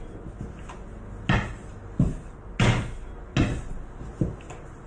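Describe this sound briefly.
Long thin wooden rolling pin knocking on a wooden board as dough is rolled out thin.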